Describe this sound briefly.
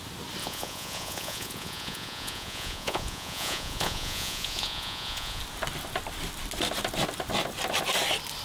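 Irregular knocking, tapping and scraping with many sharp clicks, the sounds of hands working with wood and cooking gear.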